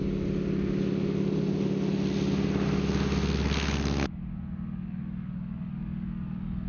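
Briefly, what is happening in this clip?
Piston-engined propeller aircraft flying low past, a steady engine drone that grows louder.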